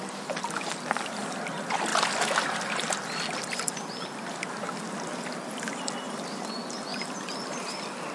Walking Holme Dog Bath
A dog enjoying the water and a loving owner not wanting to get wet.